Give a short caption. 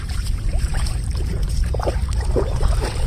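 Water splashing and sloshing lightly as huskies swim, over a steady wind rumble on the microphone, with a few brief bird chirps.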